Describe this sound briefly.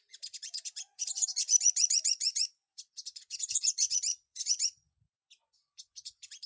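Male olive-backed sunbird singing: rapid, high-pitched chirps and twittering trills in repeated bursts.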